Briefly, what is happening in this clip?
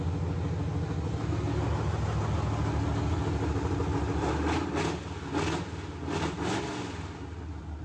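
Supercharged 383 cubic-inch V8 running on its first start, with no exhaust system built yet. It settles at a steady idle and is revved in short blips a few times, in three clusters.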